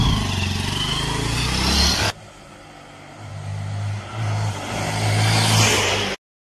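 Motorcycle engines running at road speed, heard from a moving bike with wind noise. After a cut about two and a half seconds in, a Hero Impulse's single-cylinder engine is heard coming closer up the road, growing louder until the sound cuts off suddenly near the end.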